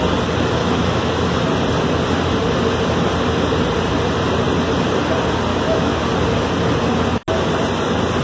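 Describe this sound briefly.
Steady rushing noise aboard a boat under way: the drone of its engine mixed with water rushing along the hull.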